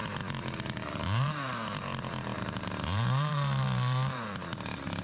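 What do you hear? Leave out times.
Chainsaw cutting into a stump, its engine surging up and falling back again and again as it bites into the wood.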